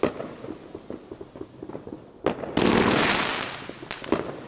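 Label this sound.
fireworks cake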